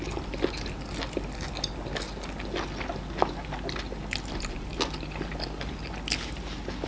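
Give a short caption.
Close-miked eating of amala and ogbono soup with meat by hand: chewing, wet lip smacks and sharp mouth clicks at irregular moments, with finger-licking.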